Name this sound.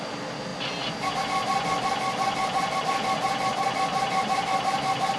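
laser engraver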